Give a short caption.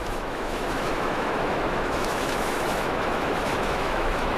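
Ocean surf washing onto a sand beach, a continuous wash of breaking waves that swells and eases several times.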